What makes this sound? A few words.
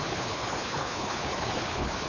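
engine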